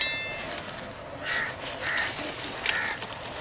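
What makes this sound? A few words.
bell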